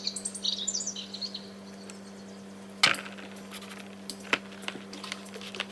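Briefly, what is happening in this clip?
Slices of bread being dipped and pressed into egg mixture in a glass bowl.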